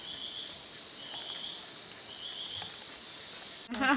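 A steady high-pitched chorus of trilling insects, with softer chirps repeating beneath it. It cuts off suddenly near the end, and a woman's laughing voice begins.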